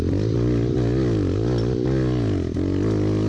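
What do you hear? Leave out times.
Kawasaki KLX pit bike's small single-cylinder four-stroke engine under way, revving up and down as the rider works the throttle through the turns, its pitch rising and falling again and again.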